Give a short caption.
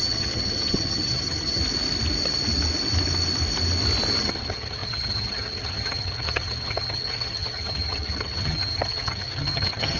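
Insects, such as cicadas or crickets, keeping up a steady high-pitched drone that shifts abruptly a few times.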